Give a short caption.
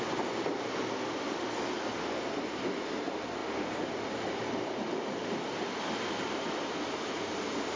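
A passenger train running on the line, a steady rumble of wheels on rail.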